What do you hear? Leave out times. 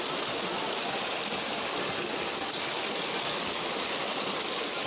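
Mountain river rushing steadily over boulders and through small rapids.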